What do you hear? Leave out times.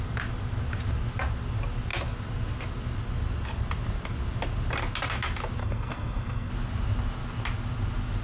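Plastic clips and pins of a Hyundai Palisade grille clicking and snapping as its upper cover is worked loose from the grille by hand: scattered sharp clicks.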